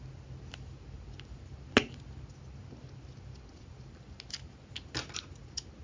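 Small plastic clicks from lip balm tubes being handled and their caps pulled off, the sharpest about two seconds in, and a quick run of clicks near the end.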